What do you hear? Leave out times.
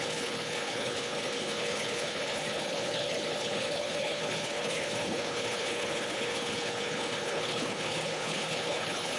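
Pressure washer running steadily: a constant motor tone under the hiss of the water jet.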